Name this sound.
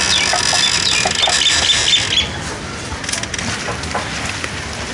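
foliage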